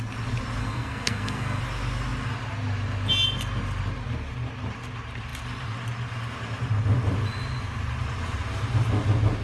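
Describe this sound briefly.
A steady low hum, with a few light clicks from a small screwdriver working the screws of a disassembled smartphone.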